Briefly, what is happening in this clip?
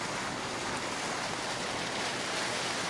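A vehicle pushing through floodwater.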